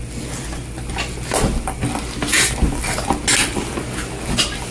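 Three short, sharp clicks about a second apart, from hands playing with slime and plastic toy food on a tabletop.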